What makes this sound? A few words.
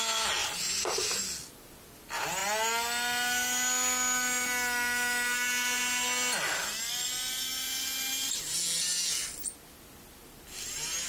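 robot arm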